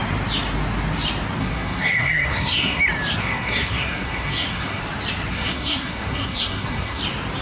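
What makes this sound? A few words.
bird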